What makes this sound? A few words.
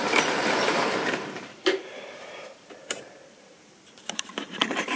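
model train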